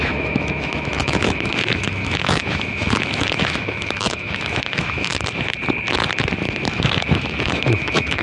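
Irregular clicks and scuffs of footsteps on paving, over a steady high-pitched drone of night insects.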